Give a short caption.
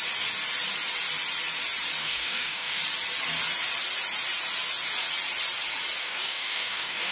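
Water hissing steadily from a handheld spray nozzle onto a print lying in a stainless-steel sink, washing excess oil paint off the print's first layer.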